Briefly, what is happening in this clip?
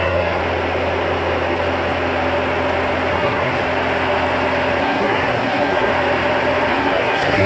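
LS1 5.7-litre V8 idling steadily, heard at the open engine bay.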